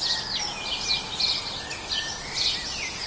Approx. 0650hrs, early March 2021. Put my recorder in the open bathroom window. I had to have the gain up higher than I wanted as the sparrows are down in the side garden about 30 yards away. The crow sounds closer, perhaps on our neighbour's roof. Collared doves also cooing but faint.
The sound of our boiler is in the background.
ambience, chorus, collared, crow, Dawn, field-recording, Pennines, rural, South, sparrows, UK